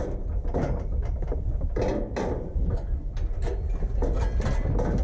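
Steel cattle chute rattling and clanking in a run of short metallic knocks as a calf shifts inside it, over a steady low rumble.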